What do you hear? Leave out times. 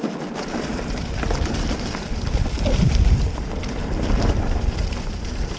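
Mountain bike tyres rolling fast over a dirt and leaf-litter trail, a steady crunching rattle of the bike over the rough ground.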